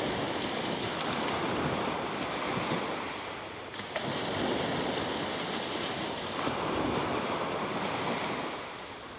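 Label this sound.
ocean waves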